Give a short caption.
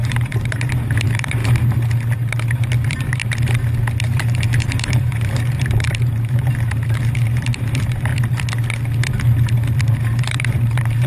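Steady low drone of a passenger ferry's engines under way, with scattered light ticks and knocks over it.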